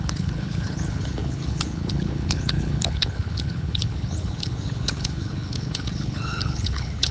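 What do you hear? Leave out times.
Crisp bites and chewing of firm young fruit, heard as many short crunches and clicks over a steady low rumble. Now and then there are short high chirps.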